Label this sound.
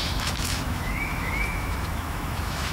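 birds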